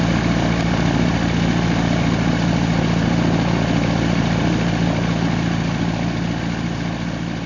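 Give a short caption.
Gyroplane's turbocharged Rotax 914 flat-four engine and propeller running steadily on the ground.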